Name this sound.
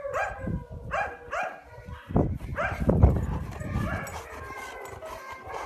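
dog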